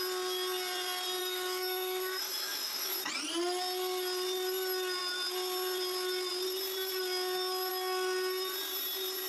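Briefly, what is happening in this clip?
Table-mounted router spinning a bearing-guided round-over bit, a steady high whine, as the corners of a wooden armrest are rounded over.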